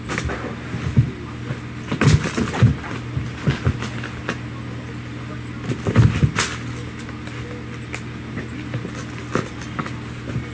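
A Norwegian Forest Cat kitten scrambling inside and pouncing on a felt play tunnel: soft thumps, scuffs and rustling of the felt, loudest in two bursts about two seconds and six seconds in. A faint steady hum runs underneath.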